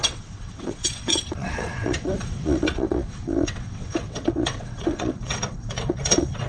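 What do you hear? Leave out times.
Steel wrenches clicking and knocking against the suspension's upper control arm as a rusted nut is worked loose.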